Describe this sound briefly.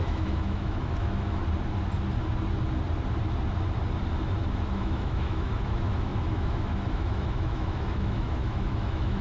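VIRM double-deck electric train running at steady speed, heard from inside the driver's cab. A steady low rumble of wheels on rails, with a faint constant hum over it.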